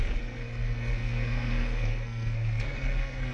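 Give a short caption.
Suzuki GSX-R1000R's inline-four engine running through an aftermarket exhaust while the bike cruises at a steady speed. The engine note holds steady.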